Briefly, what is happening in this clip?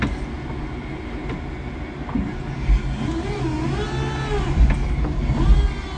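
5-ton electric forklift working: a steady electric hum.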